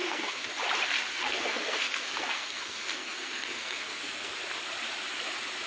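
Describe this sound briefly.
Shallow forest river running over rocks.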